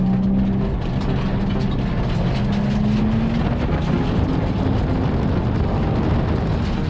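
Drift car's engine running hard at high revs, over a dense steady rush of tyre and wind noise. The engine note climbs a little about two and a half seconds in, then settles.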